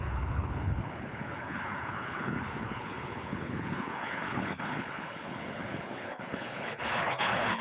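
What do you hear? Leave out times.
Jet engines of airliners landing, a steady rumble and hiss in several clips joined by abrupt cuts.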